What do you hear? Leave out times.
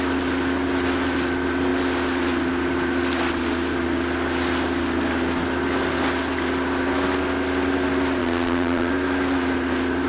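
Boat engine running at a steady speed, heard from aboard: a constant drone with a higher steady whine above it and irregular hiss over the top.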